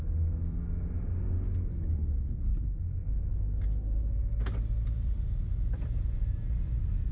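Citroën car driving on a worn, patched road, heard from inside the cabin: a steady low rumble of road and engine noise. A sharp knock comes about four and a half seconds in.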